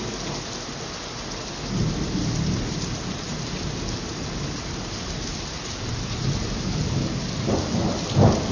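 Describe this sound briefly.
Steady rain hissing down.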